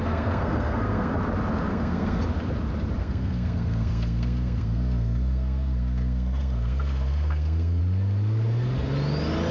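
Toyota Supra MkIV's turbocharged 2JZ-GTE straight-six under way, heard from beneath the car right beside the exhaust pipe, with road and tyre noise. The engine note holds low and steady, then rises over the last couple of seconds as the car accelerates.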